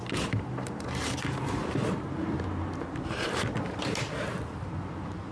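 A shrink-wrapped cardboard box being handled and turned on a tabletop: scattered sharp clicks, taps and short crinkling scrapes of the plastic wrap and card under the fingers. The sound cuts off abruptly near the end.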